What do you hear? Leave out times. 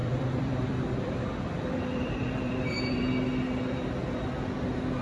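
Lumo Class 803 electric train running slowly into the platform.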